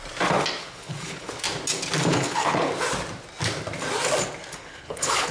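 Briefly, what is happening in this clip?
Broom sweeping a wooden parquet floor: irregular scraping strokes, with a few sharper knocks among them.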